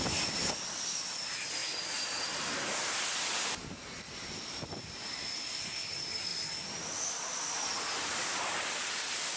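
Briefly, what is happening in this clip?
F/A-18 fighter jet engines on approach to a carrier deck: a high, thin turbine whine that wavers up and down over a steady rushing jet noise.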